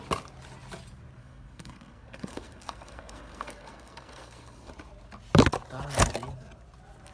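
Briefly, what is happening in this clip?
Plastic bubble wrap and small cardboard boxes being handled and crinkled, with irregular rustles, light knocks and clinks.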